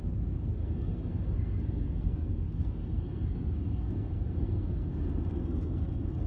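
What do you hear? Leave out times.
Airbus A320 jet engines at takeoff thrust, heard inside the cabin over the wing: a loud, steady rumble as the airliner lifts off the runway and climbs out.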